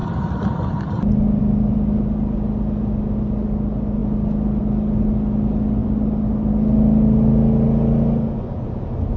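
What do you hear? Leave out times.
Road and wind noise from a vehicle driving on a highway, loud and even with a steady whine and scattered clicks.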